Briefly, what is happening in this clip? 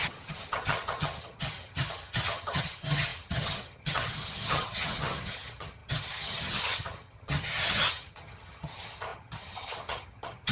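Paintbrush bristles scrubbing back and forth across blue pine ceiling boards as tung oil is brushed on: runs of scratchy strokes broken by brief pauses.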